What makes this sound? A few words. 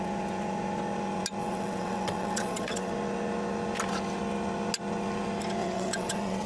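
machine, hex key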